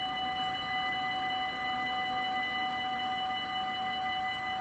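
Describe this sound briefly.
Dutch level-crossing warning bells ringing steadily, a signal that the barriers are closing for an approaching train.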